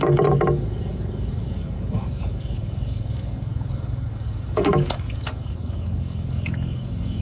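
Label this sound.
engine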